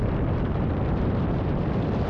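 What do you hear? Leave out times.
Loud wind rushing over a skydiver's body-worn camera microphone as he flies his parachute canopy.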